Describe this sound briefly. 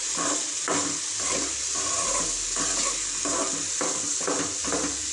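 Metal spatula stirring and scraping a thick semolina, ghee, milk and sugar mixture around a metal kadai, with frequent short scrapes against the pan over a steady sizzle from the cooking mixture. The rava pak mixture is being cooked down until it is thick enough to spread and set.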